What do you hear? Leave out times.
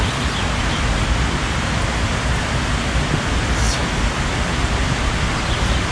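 Steady rushing outdoor noise, even and unbroken, with a few faint high chirps now and then.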